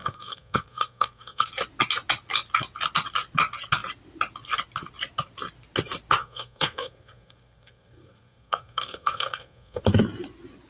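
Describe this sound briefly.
Thick glue slime being stirred and worked in a plastic container, giving a dense run of sticky wet clicks and crackles.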